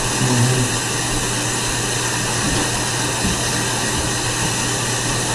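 Steady hiss with a constant low hum and no distinct events: bathroom room tone.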